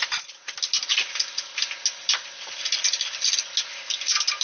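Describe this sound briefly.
Ratchet wrench clicking in quick bursts on a socket extension, unbolting a throttle body, with scattered clinks of metal tools.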